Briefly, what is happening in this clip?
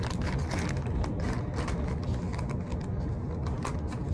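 Plastic shipping bag crinkling and rustling as it is handled.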